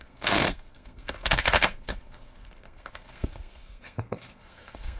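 Glossy foil wrapper of a trading-card pack crinkling and tearing open in two short rips about a second apart, followed by a few faint handling clicks.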